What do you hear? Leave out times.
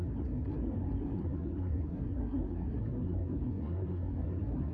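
Steady cabin noise of a jet airliner in descent, heard from a window seat over the wing: engines and rushing air as an even low rumble. A few faint clicks break in.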